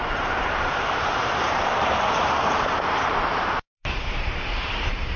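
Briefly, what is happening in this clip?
Jet airliner engines passing close by: a loud roar with a turbine whine that glides down in pitch as the aircraft goes past.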